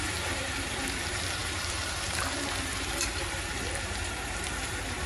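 Chicken cubes, peas and capsicum sizzling steadily as they fry in oil in a shallow pan, with a single sharp click a little over two and a half seconds in.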